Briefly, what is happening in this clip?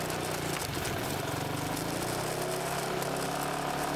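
ATV engine running along a rough dirt trail, its pitch rising and falling with the throttle. Later on it settles into a steadier, lower note.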